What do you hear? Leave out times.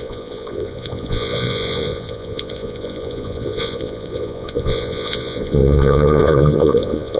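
Underwater recording of a scuba diver's exhaled air bubbling out of the regulator.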